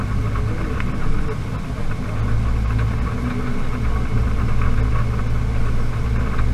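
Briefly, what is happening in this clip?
Pickup truck engine running at low speed as the truck rolls slowly over grass: a steady low drone with a constant rumbling noise over it.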